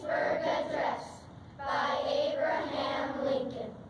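A group of children singing together in unison, two phrases with a short breath between them.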